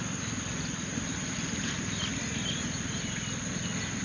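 Outdoor ambience: a chorus of insects trilling steadily in a high, continuous band over a steady low rumble, with a few faint bird chirps about two seconds in.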